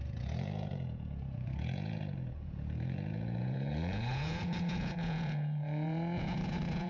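Tata Indigo's engine revving through its aftermarket Remus twin-tip exhaust: two quick throttle blips from idle, then longer revs held high with a short dip in the middle.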